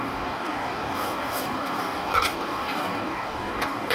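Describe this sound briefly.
Metal feeding tongs clicking and clinking as a bearded dragon bites fruit from them: about half a dozen short, sharp clicks at irregular intervals over a steady low hiss of room noise.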